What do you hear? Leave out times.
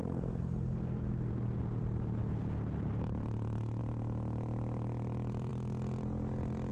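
KTM Duke 390's single-cylinder engine running loud through a Remus S-Flow slip-on exhaust with its silencer insert removed, under way on the road. The pitch climbs and drops with the throttle and gear changes.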